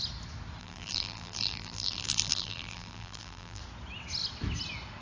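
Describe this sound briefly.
Small songbirds chirping and trilling on and off, in short repeated phrases, over a low steady rumble.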